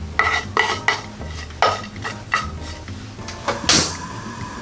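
Wooden spatula knocking and scraping against a wooden cutting board as chopped chillies and scallions are pushed off into an earthenware pot: about six sharp wooden knocks, the loudest near the end.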